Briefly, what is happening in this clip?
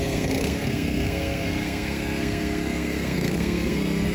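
Pressure washer engine running steadily while soap is foamed onto a pickup.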